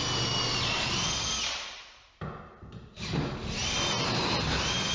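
Hand-held electric drill with a half-inch bit boring bolt holes through plywood, its motor whining steadily. The motor runs down and stops about two seconds in, followed by a short knock, then spins up again and runs until it winds down near the end.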